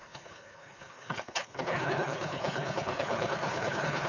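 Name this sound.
sewing machine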